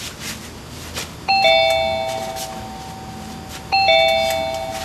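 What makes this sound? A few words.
doorbell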